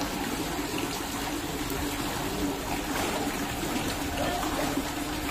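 Water trickling and running steadily.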